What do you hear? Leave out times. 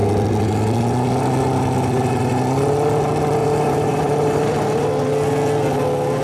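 Two drag-racing motorcycles at the starting line, engines held and brought up to launch revs.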